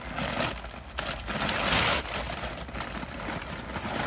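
Tissue paper crinkling and rustling as packing paper is pulled out from inside a leather tote bag.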